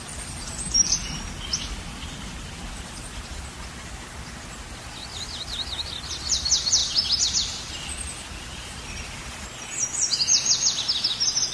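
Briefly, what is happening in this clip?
Birdsong.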